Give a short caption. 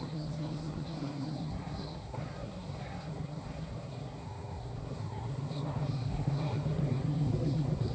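Distant Class 50 diesel locomotive, with its English Electric 16-cylinder engine working hard on the climb, approaching unseen.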